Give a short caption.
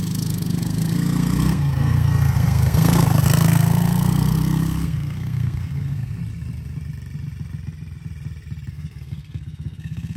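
Single-cylinder four-stroke engine of a 1985 Yamaha 225 DX three-wheeler running as it is ridden.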